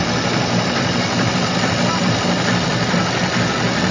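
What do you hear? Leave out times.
Industrial sewing machine running steadily as it stitches the lettering of an embroidered name patch, a constant motor and needle hum.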